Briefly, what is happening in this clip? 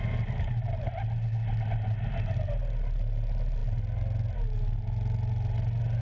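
Go-kart motor heard onboard under hard driving, its pitch climbing on the straights and falling into the corners over and over, above a constant heavy low rumble.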